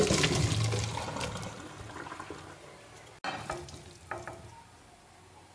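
Boiled potato cubes and their cooking water poured from a pot into a stainless steel colander in a sink, a splashing pour that dies away over about two seconds. After a break, a few light knocks as the drained cubes tumble into a glass bowl.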